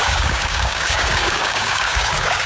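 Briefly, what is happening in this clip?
Steady rush of flowing water, with low rumbles now and then.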